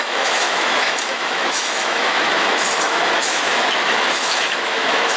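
Octopus tentacles sizzling on a hot grill grate, a steady hiss, with scattered clicks of metal tongs against the grate as the pieces are turned.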